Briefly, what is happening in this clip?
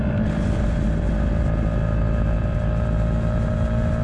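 Motorcycle engine running steadily while riding at cruising speed, with road and wind noise.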